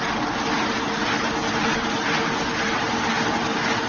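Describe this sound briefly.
Fried-snack production line machinery running steadily: motors and a vibrating conveyor shaking the fried snack pieces make a constant mechanical hum over a noisy rush.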